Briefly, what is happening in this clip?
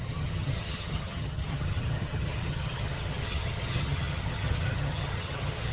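Wind buffeting the microphone: a steady, uneven low rumble with no beat or chuffing.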